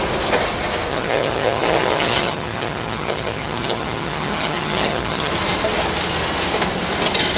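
High-reach demolition excavator working at the top of a building: a steady dense crackling of breaking and falling concrete and debris, with the machine's engine running underneath.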